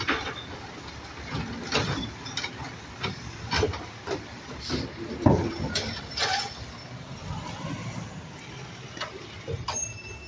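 Automated side-loader garbage truck's hydraulic arm emptying and setting down a wheeled trash cart: irregular clanks and knocks over the diesel truck's low running, with a loud bang about five and a half seconds in. A high hiss comes in near the end as the truck moves off.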